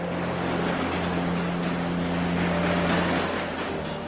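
Elevated train passing: a steady rushing noise with a low, sustained hum.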